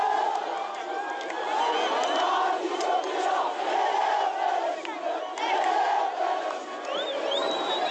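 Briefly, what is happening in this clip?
A large crowd shouting and cheering together, many voices at once.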